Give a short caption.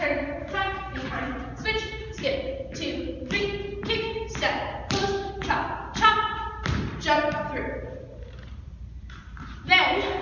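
Thumps and taps of a dancer's soft shoes landing on a studio floor during an Irish dance reel step.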